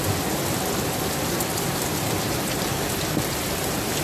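Heavy rain pouring down in a steady hiss, with one small click about three and a half seconds in.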